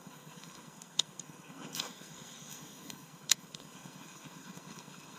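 A few sharp clicks from a baitcasting reel being handled, the loudest one a little under three and a half seconds in, with a brief swish between them, over a steady low hum.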